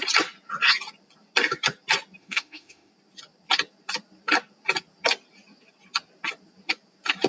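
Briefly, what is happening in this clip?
Tarot cards being shuffled and handled: a string of short, sharp clicks and snaps, mostly irregular.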